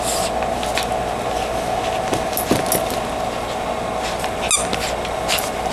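Schipperke puppy chewing a squeaky plush toy, setting off several short, high squeaks at uneven intervals, the loudest about four and a half seconds in.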